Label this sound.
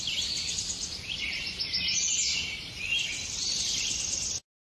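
birds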